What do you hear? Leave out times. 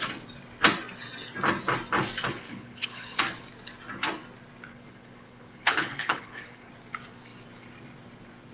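Irregular clicks and short rustles of hands sewing a hair weft onto a mesh wig cap with needle and thread, handling the hair and pulling the thread through, close to the microphone, over a faint steady hum.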